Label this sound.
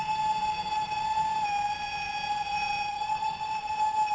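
steam locomotive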